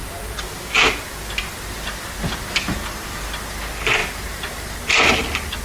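Clock ticking, with a few louder sharp clicks among the faint ticks; the sharpest comes about five seconds in.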